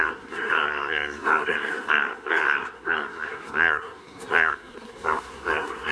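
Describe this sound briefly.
Breeding chorus of Indian bullfrogs, many males calling at once.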